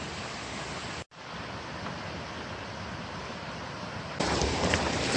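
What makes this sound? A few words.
stream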